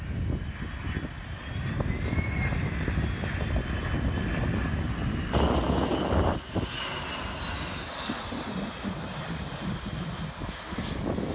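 Boeing 767 jet landing: a deep engine rumble under thin high whining tones that slowly fall in pitch as it passes. Wind rumbles on the microphone.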